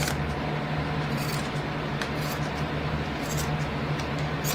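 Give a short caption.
Scissors snipping through fabric strips: a dozen or so short cuts at uneven intervals, over a steady low hum.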